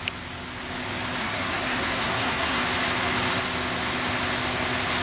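Vacuum excavation truck running steadily: a continuous machine hum with a steady low tone. A single light click comes just after the start.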